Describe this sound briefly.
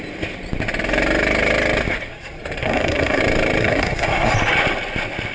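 Go-kart engine heard from on board the kart, revving up and dropping back again and again with the throttle. The loudness dips briefly a few times, and the pitch rises steadily through the later stretch.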